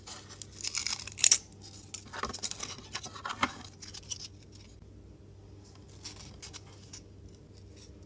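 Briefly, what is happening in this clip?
Hands handling carved XPS foam pieces and thin wooden templates.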